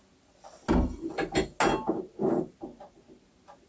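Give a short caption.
Over-door hooks being hung on the top edge of a door: scattered knocks, clicks and clatter of the hooks against the door.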